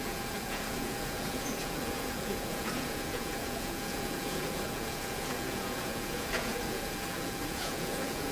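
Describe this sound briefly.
Steady background hiss with a thin, steady whine running through it, and a few faint clicks.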